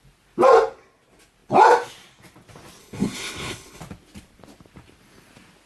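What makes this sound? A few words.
dog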